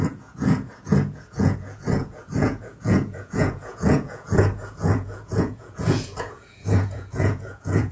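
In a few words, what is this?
scissors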